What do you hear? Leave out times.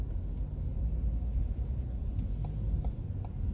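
Car cabin noise while driving on wet streets: a steady low engine and road rumble.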